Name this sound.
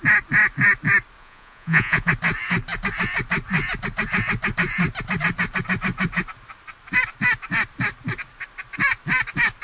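duck call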